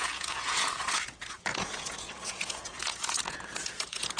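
Toy packaging being torn open and crinkled by hand: a thin cardboard blind box ripping and the wrapper inside it rustling, with a brief pause about one and a half seconds in.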